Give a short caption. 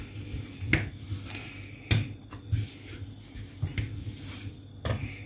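Thin wooden rolling pin working lavash dough on a floured board.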